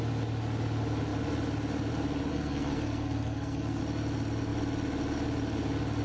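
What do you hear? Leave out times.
Piston engine and propeller of a Van's RV light aircraft droning steadily, heard from inside the cockpit during aerobatic flight.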